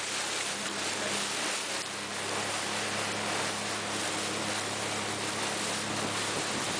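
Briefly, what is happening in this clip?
Outboard motor of a Zodiac inflatable boat running steadily under way, with the rushing of water and wind over the boat.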